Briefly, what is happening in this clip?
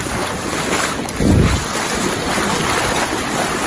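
Fast river current rushing and swirling around a wading angler, with wind buffeting the microphone.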